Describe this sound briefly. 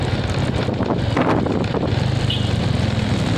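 Riding a motorcycle through city traffic: steady engine and road noise.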